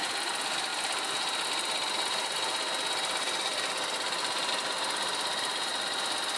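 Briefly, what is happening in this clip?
Sludge dewatering machine running: a steady mechanical noise with a thin high whine in it, holding even with no change.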